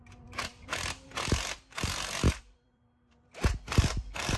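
Impact wrench spinning bolts down in short bursts, with two longer half-second runs in the middle and a quick series of bursts near the end. It is only snugging the cage bolts against the engine in a crossing pattern, not tightening them.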